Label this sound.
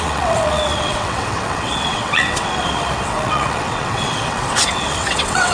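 bird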